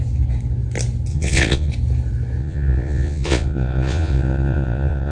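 Trading cards handled and shuffled by hand: a few short crisp slaps and rustles, the sharpest about a second in, over a steady low hum.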